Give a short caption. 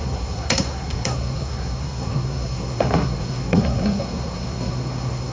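Adobo sauce simmering in a frying pan over a steady low hum.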